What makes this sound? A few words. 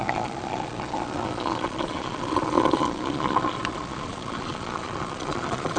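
pouring tea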